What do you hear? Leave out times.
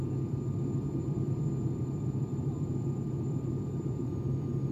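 ATR 72's twin turboprop engines and propellers droning steadily, heard from inside the passenger cabin during the descent to land. A strong, even low hum carries throughout, with a thin steady high tone above it.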